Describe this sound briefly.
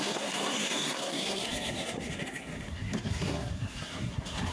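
Electric radio-controlled monster trucks racing on dirt: motor whines rising in pitch with the tyres on dirt, broken by repeated sharp knocks and thuds as the trucks hit and land off the ramps.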